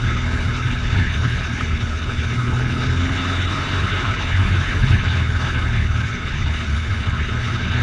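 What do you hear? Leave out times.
Motorcycle engine running at low speed with wind noise on the microphone.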